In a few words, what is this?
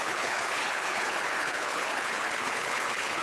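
applause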